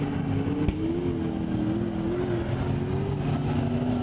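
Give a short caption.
A pack of speedway saloon cars racing, their engines revving up and falling off again in repeated waves as they come through the corner and pass.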